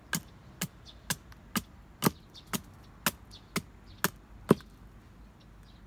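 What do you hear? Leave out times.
Hatchet chopping into a length of wood held upright on a chopping block, hewing it to shape.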